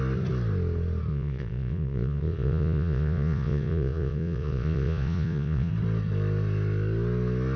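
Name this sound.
motorcycle engine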